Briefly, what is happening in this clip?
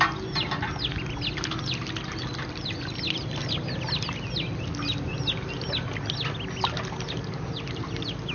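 Ducklings peeping.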